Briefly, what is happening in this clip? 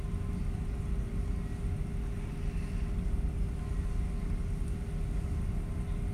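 Steady low rumble of machinery with a constant hum.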